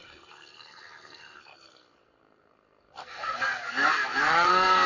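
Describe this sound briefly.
Two-stroke Stihl top-handle chainsaw idling between short bursts of throttle, the pitch climbing each time it revs.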